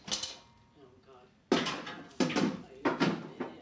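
Loud metal-on-metal clanks and rattles from tools and parts being handled during an engine removal: about five sharp hits, the loudest starting about halfway through.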